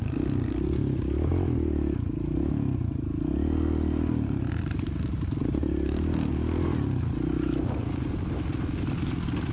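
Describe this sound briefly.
Onboard sound of a Kawasaki KLX mini dirt bike's small four-stroke single-cylinder engine running steadily under throttle, with twigs and brush scraping against the bike.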